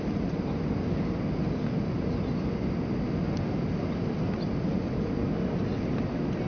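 Steady cabin noise inside an Airbus A319 descending on approach: jet engines and rushing airflow in an even, low rumble.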